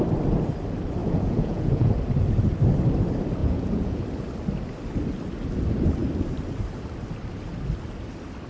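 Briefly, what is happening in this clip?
Steady rain falling on a flat concrete roof.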